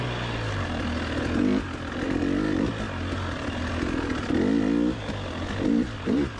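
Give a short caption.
KTM 300 XC-W two-stroke enduro motorcycle engine revving up and dropping back over and over as the throttle is blipped and rolled off.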